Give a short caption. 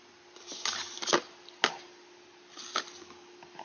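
Handling sounds of boxed baby items in cardboard and plastic packaging being picked up and moved: several sharp clicks and short rustles, over a faint steady hum.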